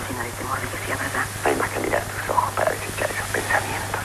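Muffled, narrow-sounding speech from an old film soundtrack over a steady low hum.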